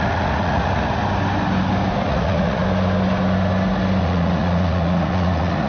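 Kubota DC70 combine harvester's diesel engine running steadily as the machine crawls on its tracks down a muddy bank into standing rice. A second steady tone joins the hum about a second in.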